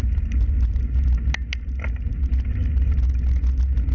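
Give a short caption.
Heavy wind buffeting on the microphone of a camera moving fast along a towpath, a constant low rumble with scattered clicks and rattles from the ride.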